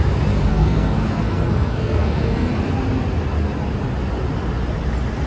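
City street traffic: cars and a bus passing with a steady low engine rumble. A short bird call sounds near the start.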